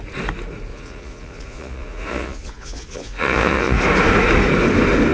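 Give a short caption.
A plastic kayak being landed: water sloshing around the hull and the hull scraping over the sandy, gravelly bottom as it runs aground, with a few sharp knocks.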